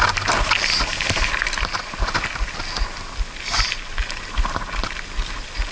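Rockrider 6.5 mountain bike rolling downhill on a gravel track: tyres crunching over loose stones and the bike rattling in quick, irregular knocks and clicks.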